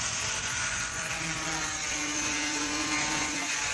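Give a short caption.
Angle grinder cutting a galvanized steel sheet, its motor whine wavering in pitch over a steady grinding hiss as the disc works along the sheet.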